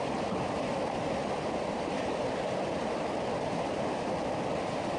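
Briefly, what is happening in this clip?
Whitewater rapids rushing in a steady, unbroken wash of river water.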